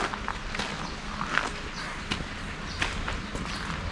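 Footsteps crunching on a gravel path at an even walking pace, about one step every two-thirds of a second.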